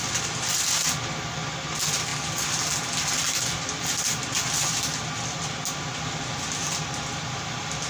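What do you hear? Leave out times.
Kitchen ventilation fan running with a steady hum, over scattered light ticks and crackles from the solid-fuel mini kamado cooking rice.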